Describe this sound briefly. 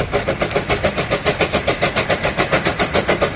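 LMS Ivatt Class 2 2-6-2T steam locomotive working a goods train: a rapid, steady beat of exhaust that grows louder as it approaches.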